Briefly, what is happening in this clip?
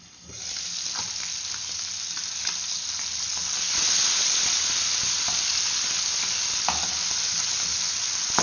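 Masala-coated fish steaks sizzling in hot oil in a non-stick frying pan.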